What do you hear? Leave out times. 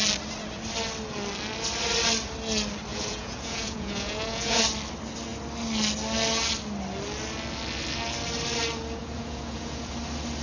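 OMPHOBBY M2 mini electric RC helicopter flying 3D aerobatics at full throttle: a whine from its direct-drive brushless motor and rotor. The pitch wavers up and down as it manoeuvres, and it swells in loudness as it swoops past.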